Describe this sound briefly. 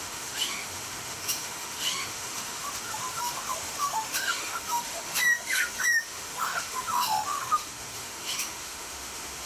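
Australian magpies warbling and carolling, with several louder clusters of sharp calls among the ongoing warble, over a steady hiss of rain.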